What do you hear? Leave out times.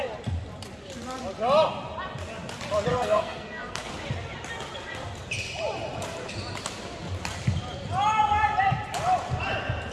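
Doubles badminton rallies in a large indoor hall: repeated sharp racket strikes on the shuttlecock and quick footwork on the court, with a few short shoe squeaks and voices echoing in the hall.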